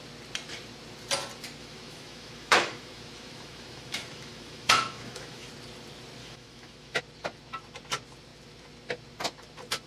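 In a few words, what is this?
socket wrench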